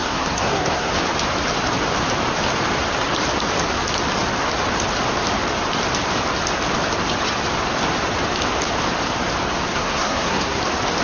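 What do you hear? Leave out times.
Steady rain falling on window glass: an even hiss of rainfall with many separate drops ticking sharply against the pane.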